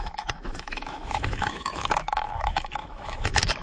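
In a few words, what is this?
footsteps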